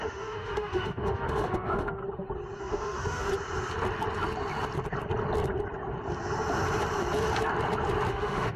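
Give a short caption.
Underwater sound on a scuba dive: a diver breathing through a regulator.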